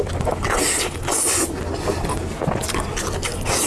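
Close-miked eating of fatty braised pork belly: wet chewing and sucking mouth sounds, with louder bursts about a second in and again near the end.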